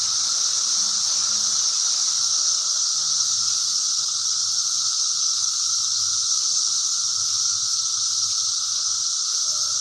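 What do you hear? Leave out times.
A steady high-pitched hiss that holds unchanged throughout.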